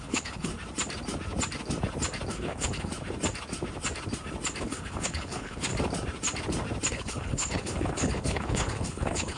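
GWR small Prairie tank locomotive No. 5552 under way, its two-cylinder exhaust and wheels on the rails making a fast, even beat of several strokes a second over a steady low rumble.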